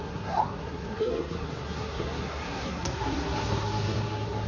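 Street traffic: a steady low rumble of road noise, with a vehicle's engine hum coming in about three and a half seconds in.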